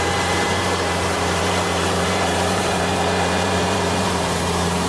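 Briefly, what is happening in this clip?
Compact utility vehicle's engine running steadily, with the dense hiss of its rotating weed brush scrubbing paving stones. The sound changes abruptly several times.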